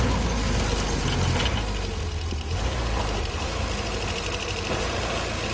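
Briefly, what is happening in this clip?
Pinzgauer off-road truck's engine running as it pushes through deep snow.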